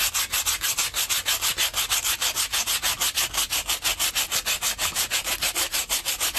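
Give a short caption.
80-grit sandpaper rubbed briskly back and forth by hand over wooden knife scales, rough-shaping the handle. The strokes come rapidly and evenly, with a few short pauses.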